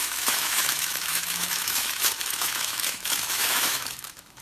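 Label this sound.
plastic bag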